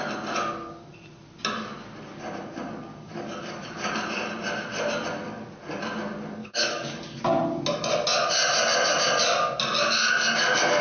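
A flat metal blade scraping back and forth over a steel mounting pad on a machine stand. The strokes come in short, separate runs at first; from about six seconds in they become a louder, rapid run of many strokes a second.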